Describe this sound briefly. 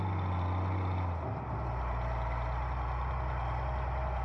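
Oliver 1650 tractor's six-cylinder diesel engine running under load through mud.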